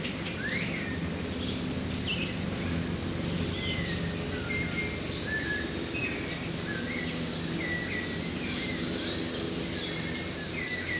Vila Santos, São Paulo - State of São Paulo, Brazil - Trilha das Figueiras - i
In the initial hiking path one can hear the antrophony felt at the place as well the variety of birds inhabiting the place.
São Paulo - SP, Brazil